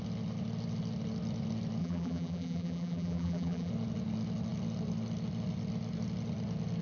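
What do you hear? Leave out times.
Porsche 991.2 GT3 R's racing engine idling steadily.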